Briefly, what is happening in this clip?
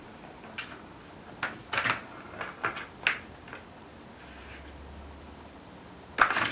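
Maine Coon kitten's paws batting and scrabbling at a hollow plastic ball-track toy: irregular light clicks and knocks on the plastic.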